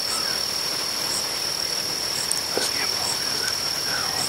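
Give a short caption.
A steady, high-pitched drone of insects.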